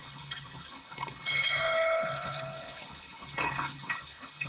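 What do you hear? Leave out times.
Steel spoon stirring frying prawns in an aluminium kadai, with several sharp knocks and scrapes against the pan.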